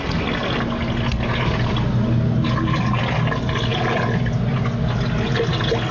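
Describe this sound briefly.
Water running and splashing in aquarium tanks over a steady low pump hum.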